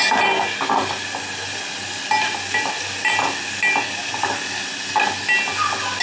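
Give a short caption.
Capsicum, green chillies and tomatoes sizzling in hot oil in a metal pan over a high gas flame, with frequent short metallic scrapes and clinks as they are stirred.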